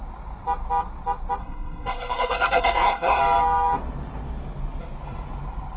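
Car horn honking: about four short toots, then a long blast of about a second and a shorter one right after, over the steady low rumble of traffic.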